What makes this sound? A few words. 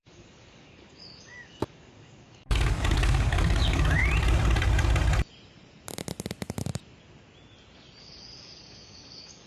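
motor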